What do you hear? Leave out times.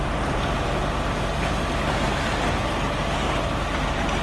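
Wind on the microphone and calm sea water lapping against rocks: a steady noise with a faint constant hum under it.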